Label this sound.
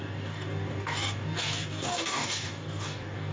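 spoon stirring pot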